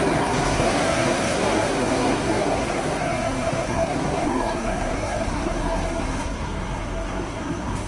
Norient Office, Progr, Waisenhausplatz, Bern, Switzerland - construction site
Construction site noises, machines, water, traffic at Kulturzentrum PROGR, just in front of the Norient Headquarters in Bern, Switzerland. Recorded on Zoom H4n by Michael Spahr (VJ Rhaps).
Berne, Switzerland, July 2012